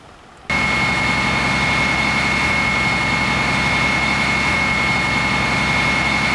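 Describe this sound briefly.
Fire engine running steadily.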